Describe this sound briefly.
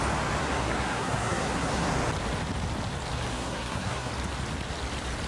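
Fountain jets splashing steadily into a pool, with the hum of city traffic underneath.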